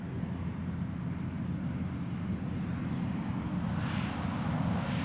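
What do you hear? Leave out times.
Embraer Phenom 100's twin Pratt & Whitney Canada PW617F turbofans at takeoff power: a rushing roar that grows steadily louder as the jet rolls past.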